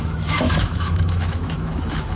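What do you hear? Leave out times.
Rubbing and scraping of plastic plug trays of flower seedlings being handled and shifted, with a few small knocks.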